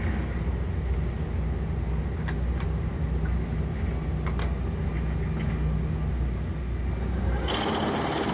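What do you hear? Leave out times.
Tracked pile-driving rig working a steel pile into the ground.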